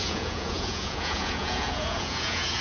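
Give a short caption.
High-pressure washer jet hissing as it sprays water onto a car's underside and wheels, over the steady low hum of the washer's pump motor.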